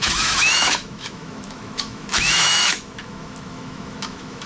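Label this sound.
cordless power tool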